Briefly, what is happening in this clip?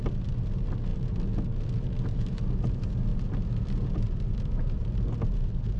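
Heavy rain drumming on a moving car, a dense patter of drops over a steady low rumble of the car on the wet road.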